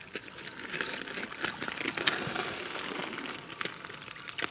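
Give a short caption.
Water splashing in the shallows at a river's edge while pebbles click and crunch under a hand working among them.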